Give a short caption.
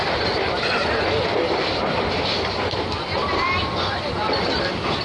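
Passenger train carriage running along the track, heard from inside the carriage, with a few sharp clicks from the wheels and voices of people on a station platform.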